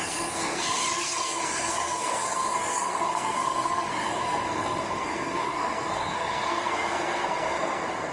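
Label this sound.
freight train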